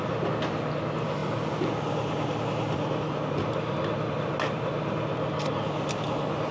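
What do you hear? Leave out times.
Steady mechanical hum with a few short, light clicks.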